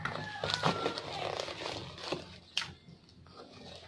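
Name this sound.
scissors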